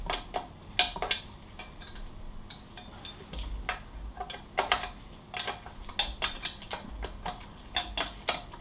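Irregular metallic clicks and clinks of a hand tool backing off bolts on an engine case, with a few dull low knocks in between.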